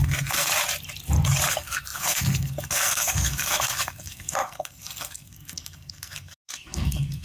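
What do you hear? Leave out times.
A hand squishing and kneading raw chicken pieces in spice powder in a steel bowl, mixing the marinade: irregular wet squelches and slaps.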